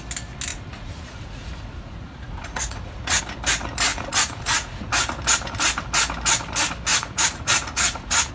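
Socket ratchet clicking as it screws the fork cap of a 2009 Honda CRF450 fork down. There are three quick clicks at the start, then from about three seconds in a steady run of about three clicks a second.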